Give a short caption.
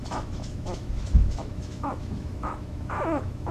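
Newborn Podengo puppies whimpering and squeaking.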